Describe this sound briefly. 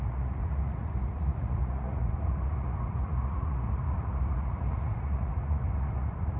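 Steady low rumble and hiss of a Hayabusa shinkansen running at speed, heard from inside the passenger cabin.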